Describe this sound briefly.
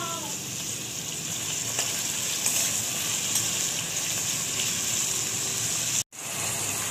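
Chopped onion frying in hot oil in a kadai, stirred with a spatula.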